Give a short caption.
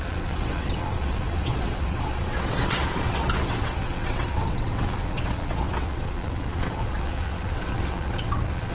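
Tabletop fountain: water dripping and trickling off the rim of a stone-filled glass bowl into a ceramic pot, with scattered louder drips, over a steady low hum.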